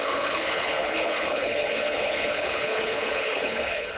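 12 V DC gear motor of a homemade mini pottery wheel running steadily, turning the wooden wheel with a small clay pot on it, with a faint even whir.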